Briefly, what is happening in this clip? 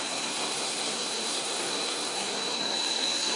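Aluminium-plastic composite pipe extrusion line running: a steady rushing machine noise from its motors and pumps, with a constant high whine.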